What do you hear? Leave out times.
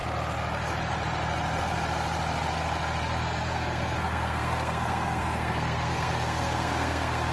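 Swaraj 960 FE tractor's diesel engine running steadily under load, driving a rotary tiller through dry soil.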